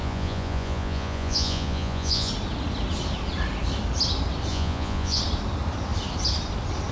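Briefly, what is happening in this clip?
Outdoor summer ambience.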